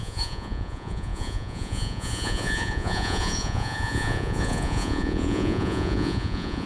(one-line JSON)
{"title": "cologne, ubierring, ampel + strassenbahn", "date": "2008-09-26 10:31:00", "description": "klicken der ampel, verkehr, stark quietschende strassenbahn in gleiskurve, mittags\nsoundmap nrw:", "latitude": "50.92", "longitude": "6.97", "altitude": "52", "timezone": "Europe/Berlin"}